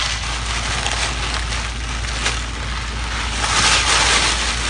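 White tissue paper crinkling and rustling as it is pulled out and bunched up by hand, loudest about four seconds in.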